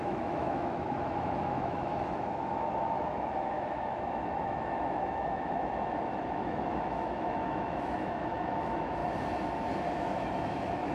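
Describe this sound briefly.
SMRT C151 (Kawasaki Heavy Industries) metro train running, heard from inside the car.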